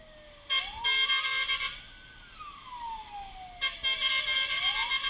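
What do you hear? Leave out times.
Fire truck siren wailing.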